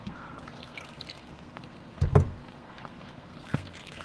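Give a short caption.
Water splashing and dripping in a glass bowl as peeled onions are rinsed by hand and lifted out, with a few short knocks.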